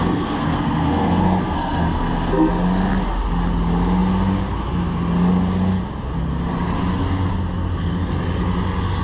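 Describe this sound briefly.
Diesel dump truck engine running with a steady drone.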